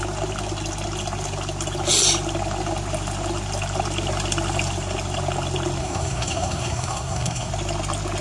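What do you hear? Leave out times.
Water flowing steadily out of a corrugated hose into a pond, a continuous running and splashing at the surface.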